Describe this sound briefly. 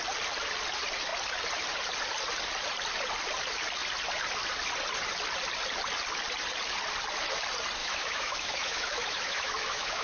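Stream flowing steadily: an even rush of water with many fine trickles and splashes.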